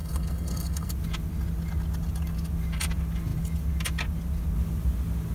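A few faint metallic clicks and ticks as a hex screwdriver works small screws out of a metal amplifier case, over a low steady hum.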